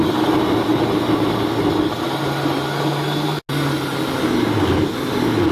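Cuisinart blender running at full speed, pureeing chunks of peeled cashew apple with a little water. The noise is loud and dense, with a low motor hum. It cuts out for an instant partway through, then winds down and stops at the end.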